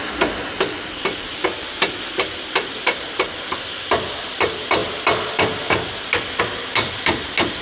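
Copper-headed hammer striking metal at a forklift tilt cylinder's rod-end mount on the mast, in a steady run of about three blows a second. The blows grow louder from about halfway through.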